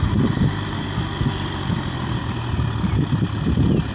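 Kubota M6040SU tractor's four-cylinder diesel engine running steadily at a distance while it works a flooded rice paddy. Irregular low buffeting thumps come and go over it.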